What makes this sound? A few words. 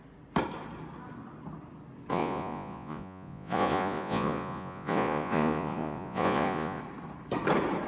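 tennis ball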